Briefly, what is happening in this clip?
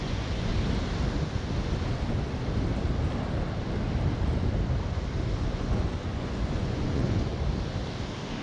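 Sea surf breaking and washing over flat shore rocks, with wind buffeting the microphone.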